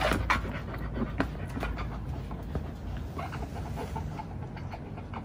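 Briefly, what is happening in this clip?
An Akita dog panting steadily.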